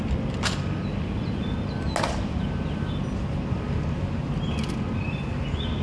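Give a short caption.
Ceremonial honor guard rifle drill at present arms.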